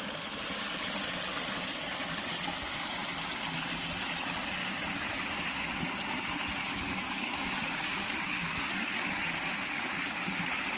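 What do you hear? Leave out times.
Water spilling over a small stone weir into a pool, a steady splashing rush.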